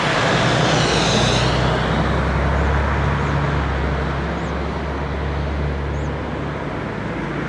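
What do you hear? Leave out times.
An Alstom LINT 81 diesel multiple unit finishes passing over a level crossing.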